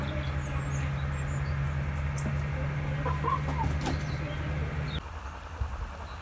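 Domestic hens clucking in a yard, a few short calls around the middle, with a small bird chirping briefly. Under it runs a steady low hum that drops away about five seconds in.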